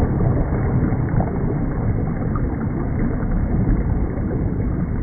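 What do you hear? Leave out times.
Steady low rushing noise of wind and water, with a few faint ticks.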